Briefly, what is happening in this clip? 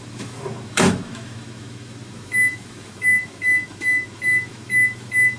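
Microwave oven being worked.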